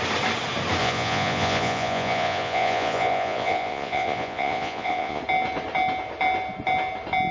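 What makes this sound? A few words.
freight train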